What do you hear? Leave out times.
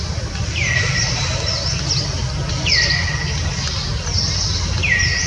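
Birds calling.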